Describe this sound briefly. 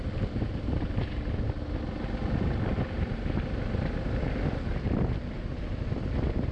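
Heavy, steady wind buffeting on an action camera's microphone on a moving adventure motorcycle, with the bike's engine running under it as a faint steady hum.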